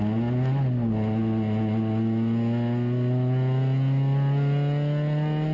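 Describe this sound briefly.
Chevy race car's four-cylinder engine heard from inside the cabin, running hard at high revs. Its pitch climbs and levels off with the gears.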